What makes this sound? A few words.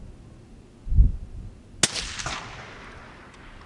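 rifle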